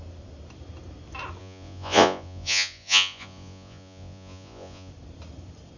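Aluminium soda cans being cracked open by their pull tabs: three sharp pops about half a second apart, a second or two in, with a fainter one just before.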